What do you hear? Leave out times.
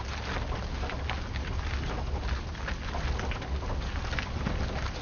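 Wind buffeting the microphone, a steady low rumble.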